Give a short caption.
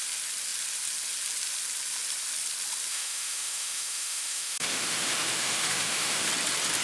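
Steady hiss of falling water: a thin waterfall spilling over rock amid falling rain and sleet.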